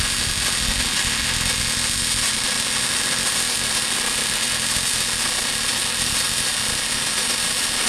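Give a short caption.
Gas-shielded MIG welding arc from a STAHLWERK MIG 135 M IGBT inverter welder, feeding 0.8 mm solid wire under an argon/CO2 Mix 18 shielding gas onto scrap steel.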